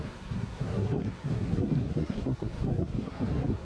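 Wind buffeting the microphone: an uneven, rumbling low noise.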